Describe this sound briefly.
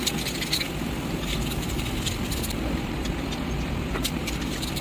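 Paintbrush stroking paint onto a dried corn husk: faint, irregular scratchy rustling and crackling of the dry husk over steady low background noise.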